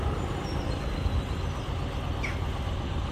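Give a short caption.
Narrowboat's diesel engine running steadily with a low hum.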